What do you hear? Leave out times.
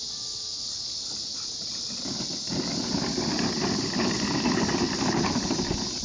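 Red Radio Flyer wagon rolling and rattling over grass as a dog pulls it.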